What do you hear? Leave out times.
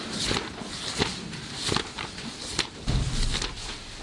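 Bible pages being turned: a run of quick, irregular paper rustles.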